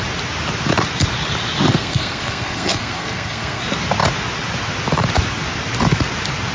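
Knife blade shaving thin curls down a split wooden stick to make a feather stick: a series of short scraping strokes at uneven intervals, with one longer stroke near the end.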